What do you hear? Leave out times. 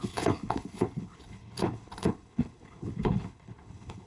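Large kitchen knife chopping onion on a wooden cutting board.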